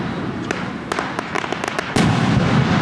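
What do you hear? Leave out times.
Aerial fireworks shells bursting. A single crack comes.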